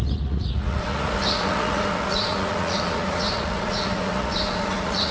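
A deep rumble cuts off about half a second in. A steady electric hum of several held tones follows, as of an electric train or station equipment, with a short high chirp repeating about twice a second.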